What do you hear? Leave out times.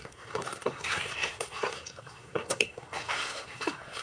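Metal spoon stirring a thick coconut-milk ice-cream mixture in a plastic bowl: irregular clicks and scrapes of the spoon against the bowl with wet sloshing of the batter.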